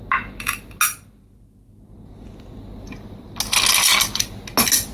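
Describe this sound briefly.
Glassware clinking on a tabletop.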